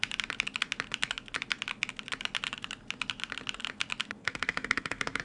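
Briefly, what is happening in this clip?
Fast typing on a Loki65 mechanical keyboard fitted with unlubed MMStudio Mera-Mera no Mi linear switches.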